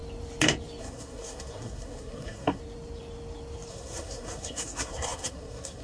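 Kitchen knife cutting a red bell pepper on a wooden cutting board: faint slicing and scraping with one sharp tap on the board near the middle, over a steady low hum.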